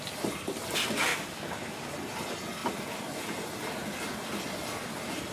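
Fresh water being poured into the fill hole of a 55-gallon plastic drum, a steady pouring and filling sound, with a brief louder moment about a second in.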